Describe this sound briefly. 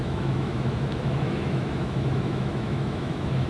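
Steady low rumble with a constant hum, unchanging throughout.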